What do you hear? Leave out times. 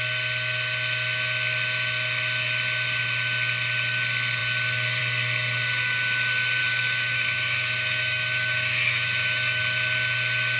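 Hobby CNC router milling a quadcopter arm out of sheet stock, its spindle and axis motors running steadily as the small end mill cuts.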